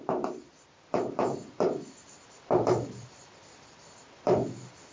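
Stylus writing on an interactive display panel: a series of short scratchy pen strokes in small groups with brief pauses between, as words are written out.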